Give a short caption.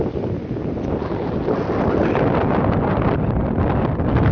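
Wind buffeting the microphone in irregular surges.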